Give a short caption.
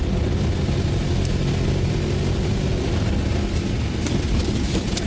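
Ligier X-Pro's 505 cc two-cylinder diesel engine running under load while driving, heard from inside the cab.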